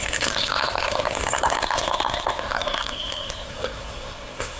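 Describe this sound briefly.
Thin plastic piping bag crinkling and rustling as it is handled and filled, in two long stretches.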